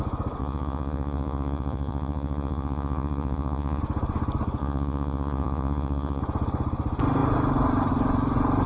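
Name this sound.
motorcycle engine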